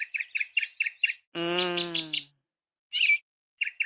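A bird chirping in a fast, evenly spaced run of short high notes, about eight a second, that breaks off about one and a half seconds in and starts again near the end. In the gap comes a drawn-out voiced sound about a second long, slightly falling, and then a single short call.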